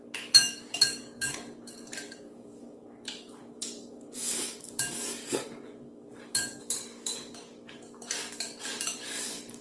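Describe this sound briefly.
Chopsticks and a metal spoon clinking and scraping against a ceramic bowl, with the slurping and chewing of rice vermicelli noodles being eaten.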